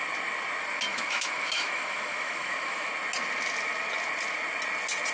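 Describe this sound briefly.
Petromax HK500 kerosene pressure lantern's flame hissing loudly, with two sharp clicks.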